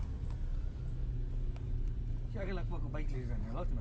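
Car engine and road rumble heard inside the cabin of a Ford car on the move, with a steady engine hum setting in about a second in. Voices talk briefly near the end.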